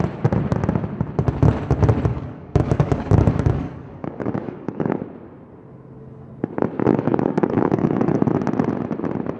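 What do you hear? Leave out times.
Aerial fireworks shells bursting in a rapid barrage, many reports crackling and booming almost continuously.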